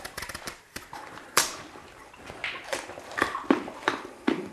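Scattered short clicks and knocks of someone settling down and handling things on a cave floor, with one sharper knock about one and a half seconds in and a busier run of them in the second half.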